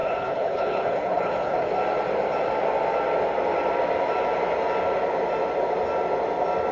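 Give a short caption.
O scale Great Northern F-3/F-7 diesel model passenger train running slowly.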